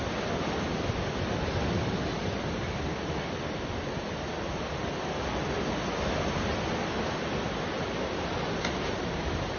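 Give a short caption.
Sea surf breaking and washing up the shore in a steady rush, with wind rumbling on the phone's microphone.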